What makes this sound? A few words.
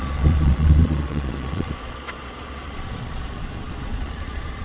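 wind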